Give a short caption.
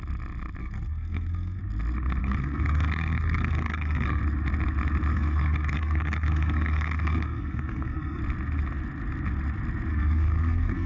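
Polaris RZR side-by-side's engine running, heard from a hood-mounted camera as the machine pulls away and drives on. The engine drone grows louder in steps as it picks up speed.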